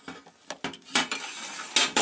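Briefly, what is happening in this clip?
Sink strainer parts being handled on a table: scattered clinks and knocks of metal and plastic pieces.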